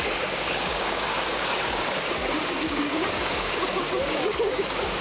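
Shallow rocky stream running steadily over stones around people wading through it, a continuous rushing of water. Faint voices come through the water sound about halfway through.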